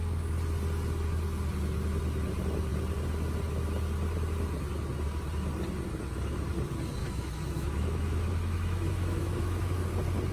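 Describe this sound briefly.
Backhoe loader's diesel engine running, heard from the operator's seat in the cab.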